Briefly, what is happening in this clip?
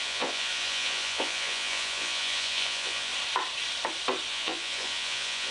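Chicken and mixed vegetables frying in pans with a steady sizzle, while a wooden spatula stirs them with scattered short scrapes against the pan.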